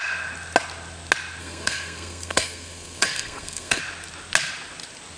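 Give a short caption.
Batoning.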